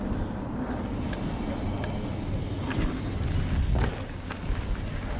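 Trek Fuel EX 7 mountain bike riding over a dirt trail: a steady rumble of tyres and wind noise on the camera microphone, with scattered light clicks and rattles and one sharp knock about four seconds in.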